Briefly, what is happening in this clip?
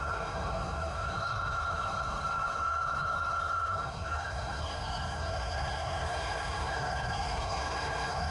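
A small portable electric air pump running steadily as it inflates an inflatable kayak's air chamber, its whine shifting in pitch a couple of times.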